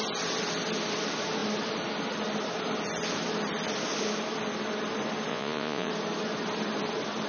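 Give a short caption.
Steady hum of running machinery at a brick tunnel kiln.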